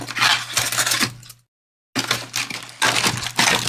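Cardboard trading-card mega box being torn open and its foil card packs handled, tearing and crinkling. It comes in two bouts, the first with a sharp rip at the start and lasting about a second and a half, the second starting about two seconds in.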